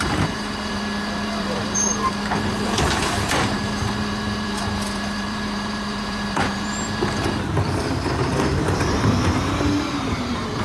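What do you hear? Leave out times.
Mercedes-Benz Econic bin lorry running with a steady hum while its Terberg OmniDEL rear lift tips a wheelie bin into the hopper, with several sharp knocks and bangs of the bin against the lift.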